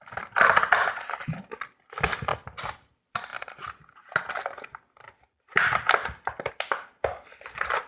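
A Hot Wheels card-and-plastic blister pack being torn open by hand, crinkling and crackling in about six bursts with short pauses between them.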